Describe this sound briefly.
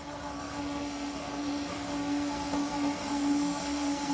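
Union Pacific diesel freight locomotive approaching around a curve and passing close, hauling hopper cars.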